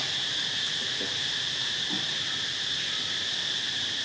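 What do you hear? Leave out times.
Steady, high-pitched chorus of insects droning without a break.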